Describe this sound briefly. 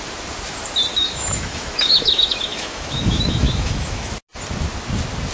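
Outdoor ambience: low rumbles of wind on the microphone, small birds chirping high a few times about a third to half way in, and faint soft hoofbeats of a trotting horse on a rubber arena surface.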